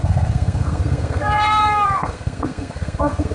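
A single drawn-out, slightly falling high-pitched animal call, cat-like, about halfway through, followed by a sharp click. A low rumbling noise runs underneath.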